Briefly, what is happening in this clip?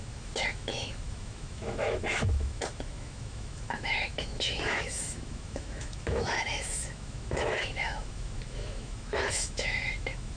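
Soft whispered speech in short phrases, with breathy hiss and small clicks between them.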